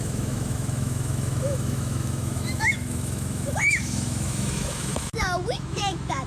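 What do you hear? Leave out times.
Children shrieking and calling out several times, with high rising-and-falling squeals, over a steady low outdoor hum.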